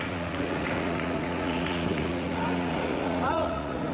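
Busy badminton hall ambience: background voices and scattered sharp clicks from play on the courts, over a steady low hum. A short high squeal stands out about three and a half seconds in.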